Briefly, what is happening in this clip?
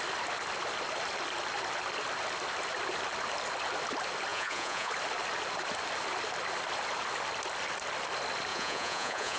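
A shallow, rocky stream running with a steady rushing hiss.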